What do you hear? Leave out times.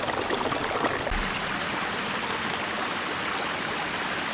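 Small hillside stream running over stones, a steady rush and trickle of water.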